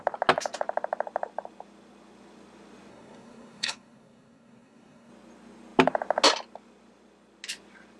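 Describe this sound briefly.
Clicks and clatter from handling a soldering iron and wires on a workbench.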